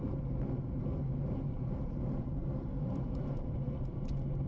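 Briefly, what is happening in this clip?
Steady wind and tyre rumble on a bike-mounted action camera's microphone while riding along a paved trail, mostly low and continuous.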